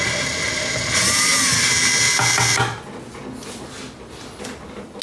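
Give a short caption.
Cordless drill/driver running in several bursts as it backs screws out of a metal amplifier chassis.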